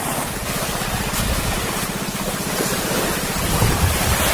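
Steady wash of surf on a sandy shore, with wind rumbling on the microphone that swells a little in the second half.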